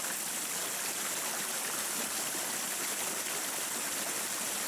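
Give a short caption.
A small rocky forest stream running, a steady rush of water.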